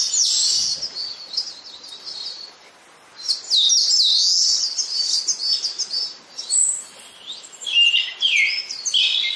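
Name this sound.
bird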